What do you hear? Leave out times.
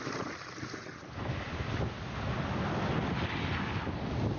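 Rushing floodwater in a swollen river, a steady loud wash of water with wind buffeting the microphone.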